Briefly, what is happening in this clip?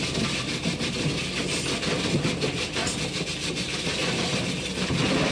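Electric ice crusher running with a steady hum, with a few sharp knocks against the ice.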